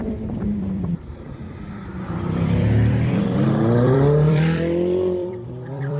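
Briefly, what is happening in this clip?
Ferrari V8 supercars accelerating hard one after another.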